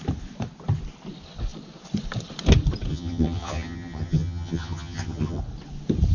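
Small waves lapping and slapping against the hull of a bass boat in uneven low thumps, the loudest about three and six seconds in, while a spinning reel is cranked in the retrieve.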